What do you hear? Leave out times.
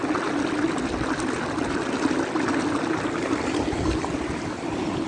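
Running water: a stream flowing steadily.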